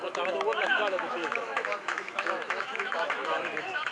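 Men's voices talking indistinctly, with scattered short clicks.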